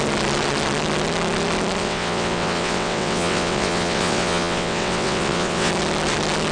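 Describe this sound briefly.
ETFD2 flying-disc multicopter's electric motors and propellers.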